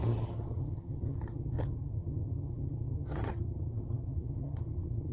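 Camera shutter firing: a couple of single clicks about one and a half seconds in, then a short burst of several clicks a little later, over a steady low rumble.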